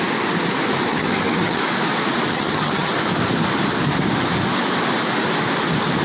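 Large waterfall pouring over a rock face into its plunge pool: a loud, steady rush of falling water.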